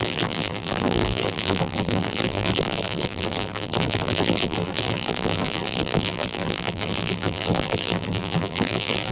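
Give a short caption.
Hail pelting the car's roof, hood and windshield, heard from inside the car: a dense, steady clatter of countless small hits from an intense hail core.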